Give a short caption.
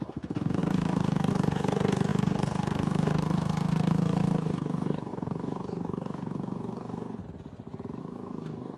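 An engine running close by, steady.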